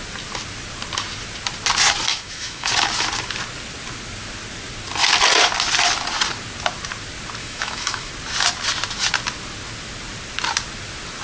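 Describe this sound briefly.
Plastic blister pack with a cardboard backing, holding Zebra Z-Grip ballpoint pens, handled and turned over, giving scattered crinkles and taps.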